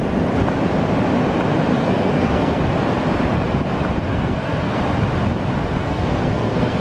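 Ocean surf breaking and washing up the beach, heard as a steady rushing noise, with wind buffeting the microphone.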